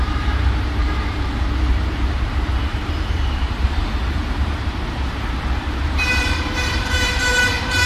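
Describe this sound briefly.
A steady low rumble.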